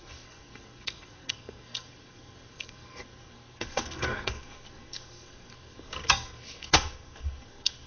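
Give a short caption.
Eating sounds: metal chopsticks and a spoon clicking and tapping against dishes, with chewing and sipping of kimchi stew, over a faint steady hum.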